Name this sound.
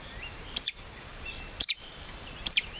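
bird call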